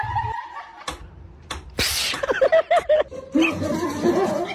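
A person laughing in short bursts, starting about halfway through.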